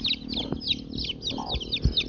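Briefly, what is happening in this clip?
A handful of baby chicks in a woven bamboo basket peeping nonstop.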